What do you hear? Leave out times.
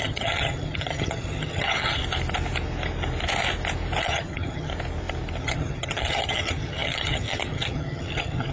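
Plastic 4x4 Rubik's cube (Rubik's Revenge) being turned by hand, its layers clicking and clacking in irregular clusters of quick turns.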